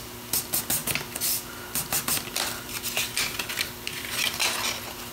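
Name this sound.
paper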